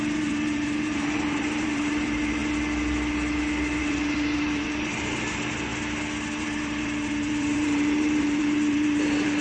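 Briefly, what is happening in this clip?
Hydraulic power pack driving a Hydroman hydraulic cutterhead that spins unloaded in the air.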